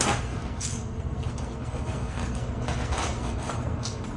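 Kitchen food-prep handling: scattered, irregular light taps and rustles over a steady low appliance hum.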